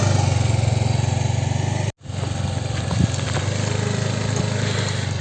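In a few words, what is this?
motorcycle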